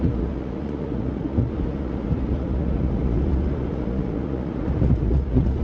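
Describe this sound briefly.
Steady vehicle running noise, heard from inside a car.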